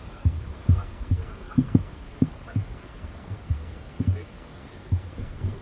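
Irregular low, hollow thumps of canal water slapping against the hull of an inflatable stand-up paddleboard as it is paddled along, about two or three a second, picked up close by a camera mounted on the board.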